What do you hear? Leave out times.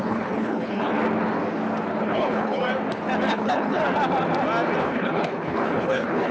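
Footballers' voices calling and chattering across a training pitch during a rondo passing drill, with the short sharp thuds of the ball being struck several times.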